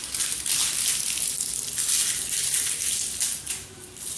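Aluminium foil crinkling as it is wrapped around a finger, an irregular run of small crackles that thins out near the end.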